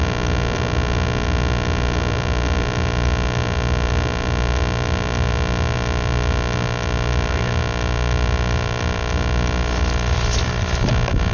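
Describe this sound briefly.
A steady hum made of several fixed tones.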